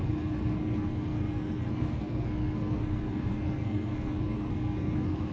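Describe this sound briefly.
Steady mechanical room hum with one constant low tone, unchanging throughout.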